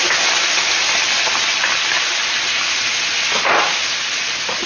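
Butter melting and sizzling in a hot skillet of freshly browned turkey meatballs: a steady hiss that eases slightly toward the end. One short knock about three and a half seconds in.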